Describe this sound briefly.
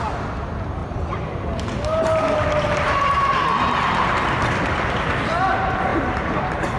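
Badminton rackets striking a shuttlecock in a rally.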